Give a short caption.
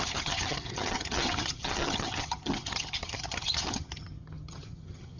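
Trading-card pack wrapper crinkling as a football card fat pack is torn open and the cards pulled out.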